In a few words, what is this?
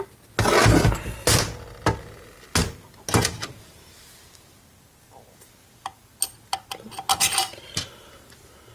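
ratchet wrench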